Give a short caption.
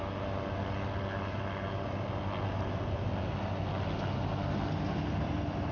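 Small utility helicopter hovering overhead.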